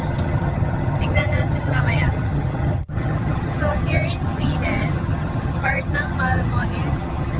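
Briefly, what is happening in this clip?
Steady low road and engine rumble inside a motorhome cab at motorway speed, with a voice over it throughout.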